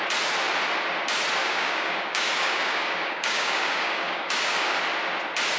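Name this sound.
gunshot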